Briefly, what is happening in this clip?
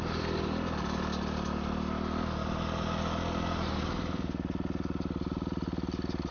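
Dirt bike engine running loud under the rider as it works along a rough trail.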